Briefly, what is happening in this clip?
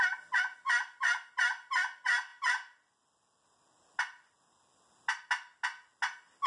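Crystal-over-glass turkey pot call in a purpleheart pot, played with a snakewood striker, imitating a hen turkey's yelping.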